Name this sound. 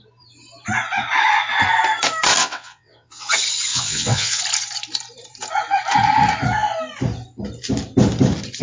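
rooster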